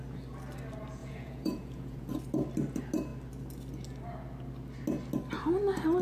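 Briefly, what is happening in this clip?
Metal eating utensils clinking and tapping against a bowl during a meal of noodles.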